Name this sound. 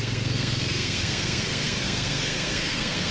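rain and traffic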